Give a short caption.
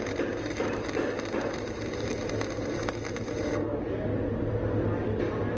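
Stick-welding arc on an E6013 electrode running a vertical-down bead at high amperage: a faint, steady crackling hiss.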